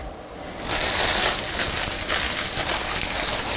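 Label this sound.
plastic wrapper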